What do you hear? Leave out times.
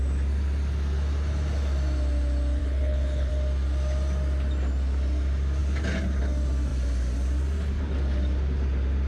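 Diesel engine of a tracked logging machine running steadily under load, heard from inside its cab as a loud, unchanging low drone. A few sharp knocks and clanks come through now and then as it travels.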